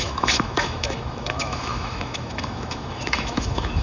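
Tennis rally on a hard court: a string of sharp pops from racket strikes and ball bounces, the loudest under a second in and more near the end.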